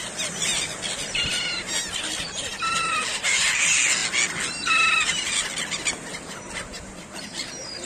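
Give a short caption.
Gulls calling over and over.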